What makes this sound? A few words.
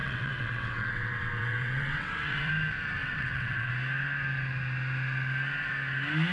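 snowmobile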